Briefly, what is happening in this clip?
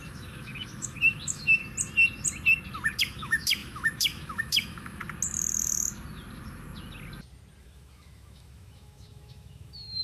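Birdsong.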